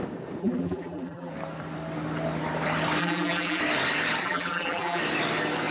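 Diesel engine of a 2008 Ford F-550 bucket truck, a 6.4 L Power Stroke V8, running steadily at idle after a restart. The drone grows louder about two seconds in, with a few light clicks over it.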